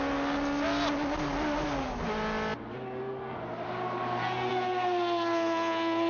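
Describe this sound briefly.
In-car sound of a front-wheel-drive, Honda-engined CR-X race car at full throttle.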